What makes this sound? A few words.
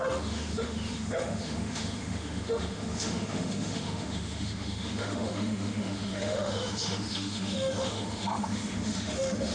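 chicken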